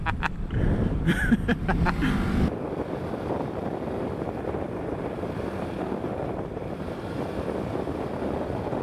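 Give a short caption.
Motorcycle engine revving, its pitch rising and falling.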